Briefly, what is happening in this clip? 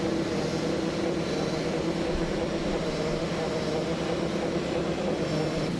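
Fendt 409 tractor's diesel engine running steadily as it pulls a sand-bedding spreader, together with the spreader throwing sand into the freestalls.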